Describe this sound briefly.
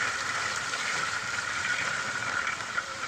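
A four-wheel drive crossing a river.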